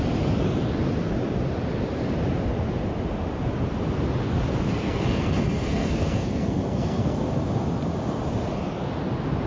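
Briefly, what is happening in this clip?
Ocean surf breaking and washing up a sandy beach in steady, swelling rushes, with wind rumbling on the microphone.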